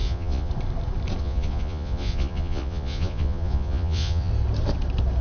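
Pen writing on grid paper: irregular short scratchy strokes as words are written out by hand, over a low steady hum.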